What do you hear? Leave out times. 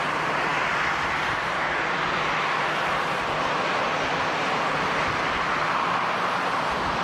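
Jet airliner engines.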